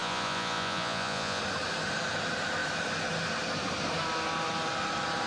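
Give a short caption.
Genmitsu ProVerXL 4030 CNC router milling a pocket in maple plywood: the spindle and end mill cut steadily while a vacuum nozzle draws off the chips. A steady hiss sits under several held whining tones, which change pitch a few times as the machine changes its moves.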